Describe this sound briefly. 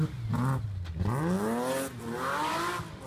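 Nissan Patrol off-road trial vehicle's swapped-in BMW M3 engine revving under load.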